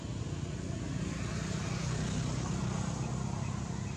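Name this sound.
motor vehicle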